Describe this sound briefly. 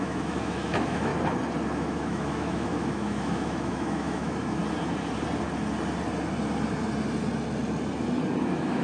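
Caterpillar 320D tracked hydraulic excavator at work: its diesel engine and hydraulics running steadily.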